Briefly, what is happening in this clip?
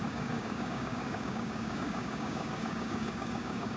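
Diesel engines of bulldozers and dump trucks running together at an earthmoving site, a steady mechanical drone.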